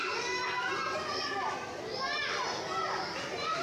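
Children's voices in the background, faint calls and shouts of children at play, with rising and falling pitch.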